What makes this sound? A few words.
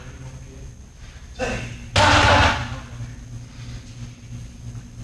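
punch pads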